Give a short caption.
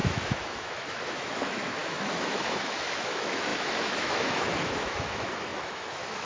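Gentle Baltic Sea surf washing on a shallow sandy shore at low tide, a steady hiss that slowly swells and eases, with a few light wind bumps on the microphone.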